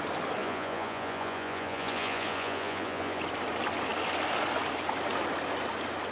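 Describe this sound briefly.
Sea water washing against the harbour quay: a steady hiss that swells gently a couple of times.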